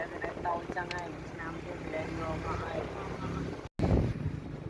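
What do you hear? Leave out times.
Engine and road noise of a moving tuk-tuk, with wind on the microphone.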